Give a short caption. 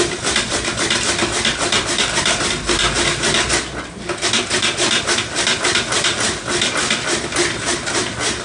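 A head of white cabbage shredded by hand on a shredder board over a plastic bowl.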